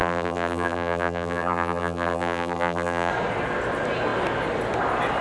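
A dog whining and yipping in thin, high, sliding notes, heard twice: around a second in and again near the end, over steady crowd chatter.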